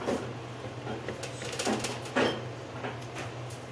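Butcher's knife slicing down through a pork loin between the ribs to part the chops: a few scraping strokes and knocks, the loudest about two and a half seconds in, over a steady low hum.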